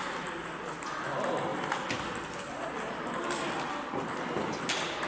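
Table tennis rally: a ping-pong ball clicking off the paddles and bouncing on the table, a few sharp knocks at irregular spacing.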